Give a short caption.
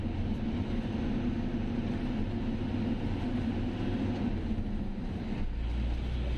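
Truck's diesel engine running steadily, heard from inside the cab as it drives along.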